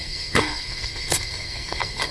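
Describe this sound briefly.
Airsoft sniper rifle firing.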